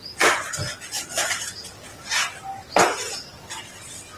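Foam sponge being squeezed and rubbed between the hands, with soft scuffs and two sharp clicks, one about half a second in and one about three seconds in.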